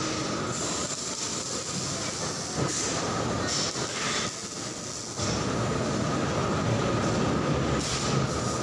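Arc welding on a steel seat-frame fixture: a continuous crackling hiss from the welding arc, with a brief pause about four and a half seconds in and a steady high whine underneath.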